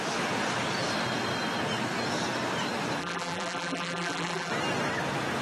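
Steady outdoor background hiss, with a few faint high chirps in the first half.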